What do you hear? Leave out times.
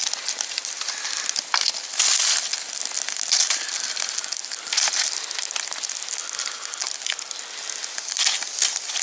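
Small kindling fire of bark, dry leaves and twigs crackling and snapping as it catches, with dry twigs and leaves rustling as they are handled and laid on the flames.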